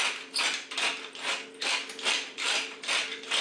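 Hand-twisted stainless-steel pepper mill grinding peppercorns in quick back-and-forth turns, a rasping crunch about twice a second. A faint steady hum runs underneath.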